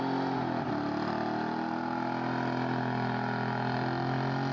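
Square-body Chevrolet C10 pickup's engine held at high revs during a rolling burnout, with a brief dip in revs about a second in before it climbs back and stays steady.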